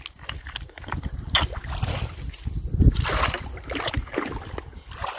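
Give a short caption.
Irregular splashing and sloshing in shallow water as a broom handle is jabbed down into the mud at the mouth of a beaver-clogged culvert pipe to loosen the blockage, with a low wind rumble on the microphone.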